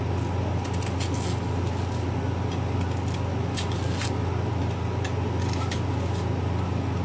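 Kitchen knife scraping and cutting under the thick bark of a cassava root as it is peeled away, a scattering of short sharp scrapes and clicks over a steady low hum.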